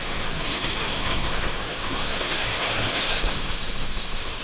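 Paneer cubes sizzling as they fry lightly in hot ghee in a pan, a steady hiss with a single sharp click about three and a half seconds in.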